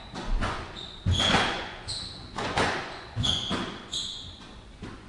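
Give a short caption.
Squash rally.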